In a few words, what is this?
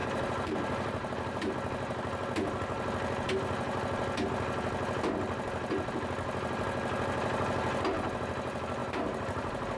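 sledgehammer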